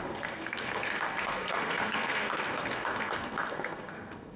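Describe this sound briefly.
Audience applause.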